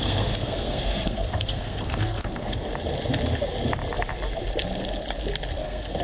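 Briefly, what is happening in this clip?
Underwater sound through a diving camera's housing: a steady low rush of water noise with scattered sharp crackling clicks.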